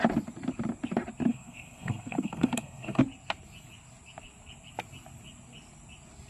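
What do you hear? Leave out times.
Insects chirring in a fast, steady trill, with a thin high whine alongside.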